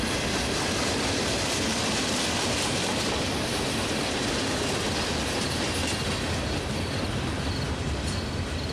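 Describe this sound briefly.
Cars of a long Norfolk Southern mixed freight train rolling past at speed: a loud, steady rumble and clatter of steel wheels on rail.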